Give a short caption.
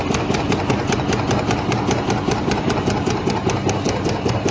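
Flat-bed die-cutting machine with a punching unit running.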